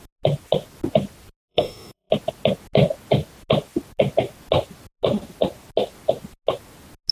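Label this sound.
stylus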